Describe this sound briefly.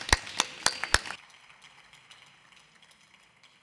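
A few people clapping.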